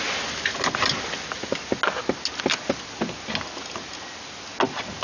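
A string of small plastic clicks and snaps from the rear overhead vanity mirror of a Mercedes-Benz W221 S-Class being flipped open and handled, with a loud double click near the end.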